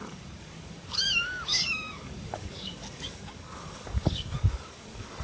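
Two short, high-pitched kitten meows in quick succession about a second in, each rising and then falling in pitch. A few low thumps follow later.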